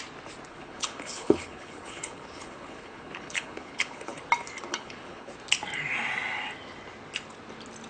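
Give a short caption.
Close-miked eating sounds: a person chewing mouthfuls of army base stew (budae jjigae) and rice, with many short clicks of the spoon and chopsticks against the pot and dishes.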